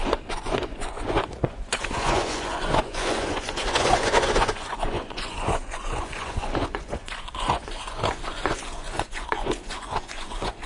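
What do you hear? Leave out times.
Shaved ice crunching, bitten and chewed close to the microphone in a dense run of crisp crunches.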